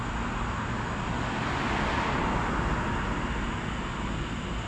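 Motorcycle engine idling with a steady low rumble, while a car passes on the street, its tyre and engine noise swelling to a peak about two seconds in and then fading.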